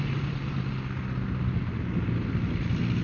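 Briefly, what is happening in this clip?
Engine of a homemade wheeled farm vehicle running steadily as it drives through floodwater in a rice field.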